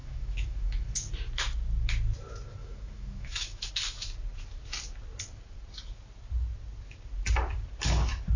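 Sharp, irregular clicks and cracks of a white plastic screw terminal block being broken apart by hand to free its brass connector inserts, the loudest snaps near the end.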